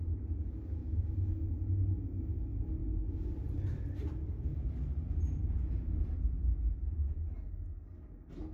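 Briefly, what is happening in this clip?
ZEMM passenger lift travelling upward, heard from inside the car: a steady low rumble with a faint hum.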